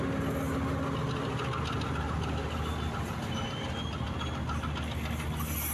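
Coaches of a passenger train rolling past close by, the wheels running and clicking over the rails under a steady low diesel engine hum.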